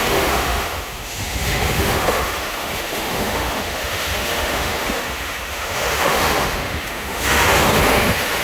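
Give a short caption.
Small waves breaking and washing up a sand-and-pebble shore.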